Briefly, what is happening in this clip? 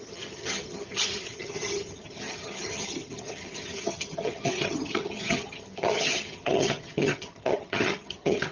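Raw rice being poured from a plastic bowl into a pressure cooker, a steel slotted spoon scraping the grains out, over a faint steady hum.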